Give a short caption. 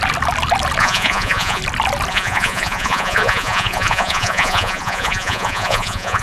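Shallow stream water spilling over rock ledges in a small cascade, heard close up as a steady trickling and splashing.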